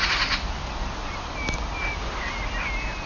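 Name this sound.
crow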